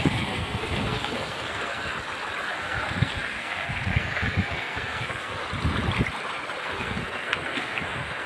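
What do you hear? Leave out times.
Shallow river water running over rocks, a steady rushing hiss.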